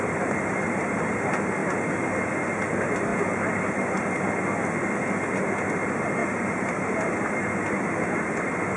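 Steady, even cabin noise of a KLM Boeing 777-200 moving slowly on the ground, its GE90 jet engines running and the airframe rumbling, heard from inside the cabin.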